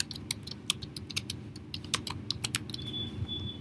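Computer keyboard keys clicking in a quick, uneven run as a short phrase is typed, stopping a little before three seconds in.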